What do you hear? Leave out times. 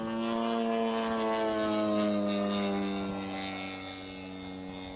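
Engine and propeller of a one-third-scale Waco YMF-5 radio-controlled biplane droning steadily as it flies aerobatics.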